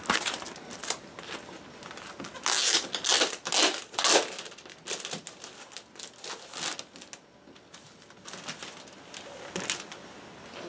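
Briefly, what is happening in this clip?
Vinyl record jacket and sleeves rustling and sliding as an LP is handled.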